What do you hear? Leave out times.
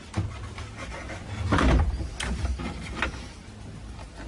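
Plastic dashboard trim of a 1989–95 Toyota truck being worked loose by hand: scattered clicks, knocks and rubbing of plastic.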